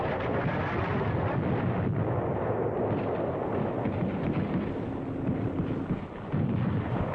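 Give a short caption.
Dense, continuous battle noise.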